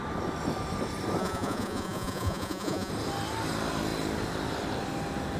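Steady road noise from riding a motorbike through street traffic: wind rushing over the microphone with engine and tyre noise, and a passing engine's hum in the second half.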